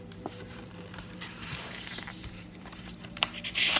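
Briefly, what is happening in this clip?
A picture book being handled and set down on a table.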